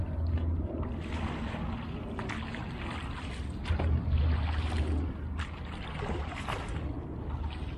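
Double-bladed kayak paddle dipping and splashing in the water, about six strokes one to one and a half seconds apart, over a steady low rumble of wind on the microphone.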